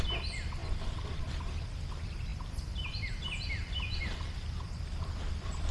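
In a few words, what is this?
bird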